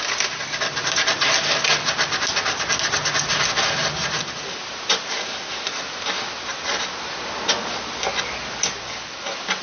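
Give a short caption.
Thin metal blade scraping and prying under brittle old paper glued to a wooden mirror frame.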